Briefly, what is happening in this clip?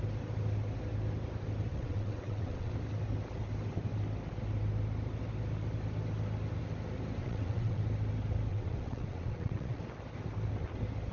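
Dredger's pumping engine running steadily, a constant low hum, with the rush of water jetting from hoses onto wet sand.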